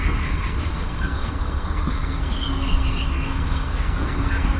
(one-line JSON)
{"title": "草楠濕地, Puli Township, Nantou County - in the wetlands", "date": "2016-03-27 09:06:00", "description": "in the wetlands, Bird sounds", "latitude": "23.95", "longitude": "120.91", "altitude": "584", "timezone": "Asia/Taipei"}